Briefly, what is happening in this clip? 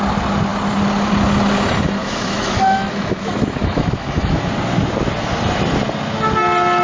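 Front-loader garbage truck's diesel engine running as it pulls away and drives past.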